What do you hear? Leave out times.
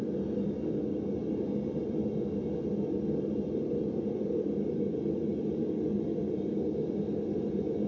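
Gas-fired metal-melting furnace running with its lid off: a steady, loud, low rumble of the burner.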